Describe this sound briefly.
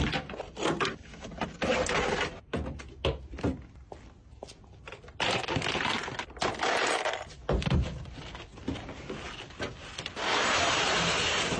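Clanks, knocks and rattling of tools, bolts and metal panels as a van's interior is taken apart.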